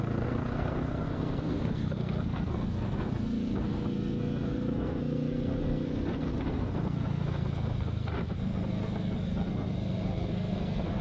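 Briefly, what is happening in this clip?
Motorcycle engine running on the move.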